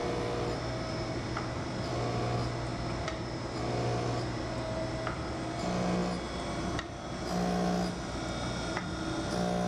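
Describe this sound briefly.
Harig 618W surface grinder running: a steady hum from the spindle motor and hydraulics.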